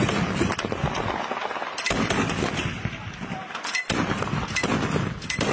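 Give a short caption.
Gunfire: many sharp shots at irregular intervals, with people's voices underneath.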